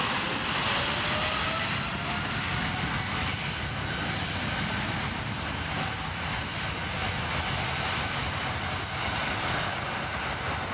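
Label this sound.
jet engine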